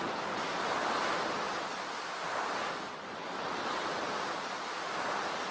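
Ocean surf: a steady rush of waves that swells and eases, dipping briefly a little past halfway.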